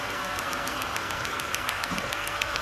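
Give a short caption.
HO-scale model trains running on sectional track: a steady rolling hum of wheels and motors, with rapid clicking of wheels over the rail joints as a train of model tank wagons passes close by.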